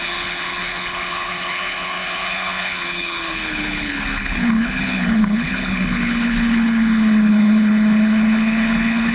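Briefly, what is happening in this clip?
Yamaha YZF-R6 600 cc inline-four engine at high revs under race throttle.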